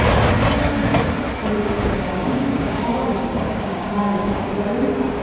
Soundscapes > Urban
Berlin - escalator hard
I recorded this while visiting Berlin in 2022 on a Zoom field recorder. This is the sound of an escalator at one of the metro stations.
traveling, public-transport, fieldrecorder, berlin, germany